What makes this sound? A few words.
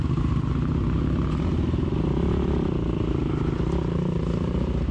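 motorcycle engine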